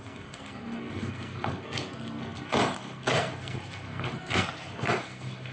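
Large cardboard shipping box being handled, its flaps bent and the box tugged. It gives a series of about five sharp cardboard scrapes and knocks, starting about one and a half seconds in.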